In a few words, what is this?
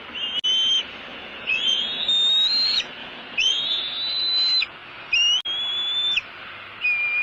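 bald eagle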